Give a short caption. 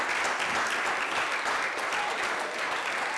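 Audience applauding.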